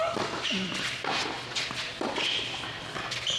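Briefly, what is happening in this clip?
Tennis rally.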